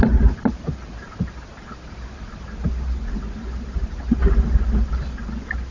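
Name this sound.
knocks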